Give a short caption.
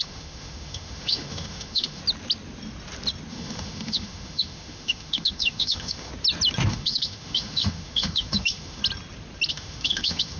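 Chabo (Japanese bantam) chicks peeping in rapid short, high chirps as they feed, with a hen clucking softly now and then. A few sharp knocks stand out.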